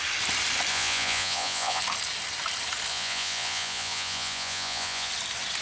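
Meat frying in a pan on a gas hob: a steady sizzling hiss, with a few faint clicks about one and a half seconds in.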